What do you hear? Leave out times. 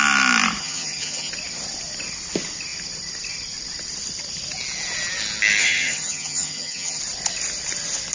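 Cattle mooing.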